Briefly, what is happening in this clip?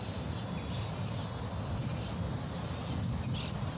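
Insects singing.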